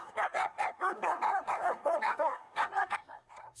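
Small mixed-breed dogs barking rapidly, short sharp barks at about four a second, stopping shortly before the end.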